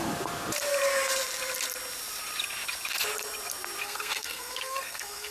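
Soldering a wire terminal with flux: faint crackles and small ticks as the hot soldering iron works the flux-coated joint, with a few faint gliding tones in the background.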